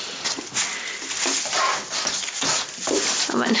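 Goat kids in a hay-bedded pen: soft scattered clicks and rustles as they chew apple pieces and shift on straw and wooden boards, with a short exclaimed 'oh' near the end.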